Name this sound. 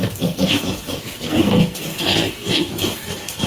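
pig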